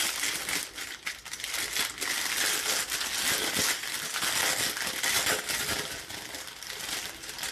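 A clear plastic bag of sealed diamond-painting drill packets crinkling steadily as it is handled and turned over.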